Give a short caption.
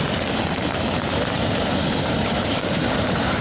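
Rain falling on an umbrella over the steady rush of river water spilling over a small cascade and weir, the rushing growing slowly louder.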